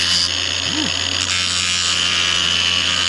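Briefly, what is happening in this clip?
Angle grinder running steadily with a high whine as short peeled wooden sticks are pressed against its abrasive disc to shape their ends, the grinding texture changing a little as the wood touches and lifts.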